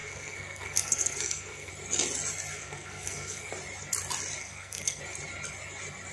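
Crunching of a Japota potato chip being bitten and chewed with the mouth closed: a few sharp, irregular crunches about one, two, four and five seconds in, fading to softer chewing near the end.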